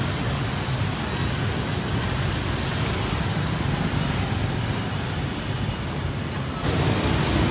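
Street traffic, mostly motorbikes, a steady din of engines and tyres that gets louder about six and a half seconds in.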